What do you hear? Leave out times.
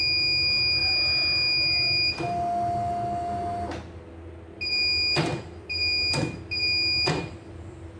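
CNY E900 embroidery machine's control panel beeping as its keys are pressed.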